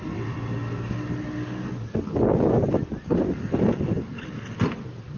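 Off-road vehicle engine running steadily, with a louder, rougher stretch in the middle and a single sharp knock about four and a half seconds in.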